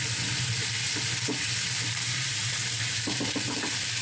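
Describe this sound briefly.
Freshly added strips of ash gourd skin sizzling in hot oil in a frying pan while a wooden spatula stirs them.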